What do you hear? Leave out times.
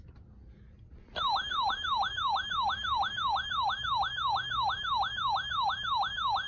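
RadioShack weather alert radio sounding its alarm for a severe thunderstorm warning.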